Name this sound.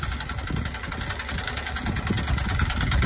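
engine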